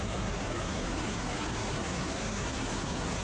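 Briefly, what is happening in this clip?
Devi's Fall waterfall: a loud, steady, even rush of falling water.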